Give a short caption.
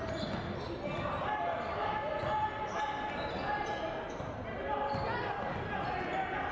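Basketball being dribbled on a hardwood gym floor, repeated bounces, with voices calling out in a large, echoing gym.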